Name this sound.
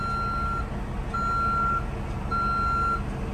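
backup alarm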